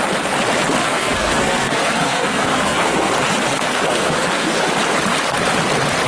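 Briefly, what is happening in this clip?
Shallow mountain stream running over rocks and gravel.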